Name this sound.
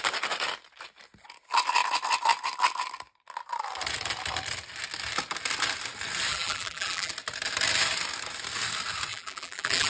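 candy pellets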